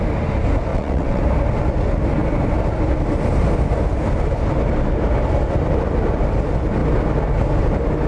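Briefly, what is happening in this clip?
Two coupled Renfe Civia electric multiple units (463 and 465 series) running into the station on an R2 service.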